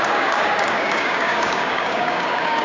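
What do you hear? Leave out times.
Spectators clapping and cheering in a large indoor hall, with many voices talking over one another and sharp individual claps throughout.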